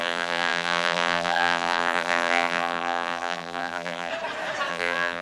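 Studio audience laughing, one long laugh that slowly eases off.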